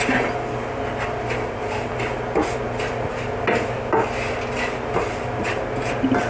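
Wooden spatula stirring and scraping semolina as it roasts in ghee in a nonstick frying pan, with a few sharp taps of the spatula against the pan. A faint steady hum lies underneath.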